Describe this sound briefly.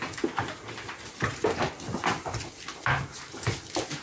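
A herd of goats moving about a barn on straw bedding: scattered knocks and rustles, with a few short animal calls.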